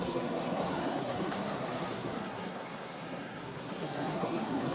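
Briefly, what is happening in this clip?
Sea surf breaking on the beach.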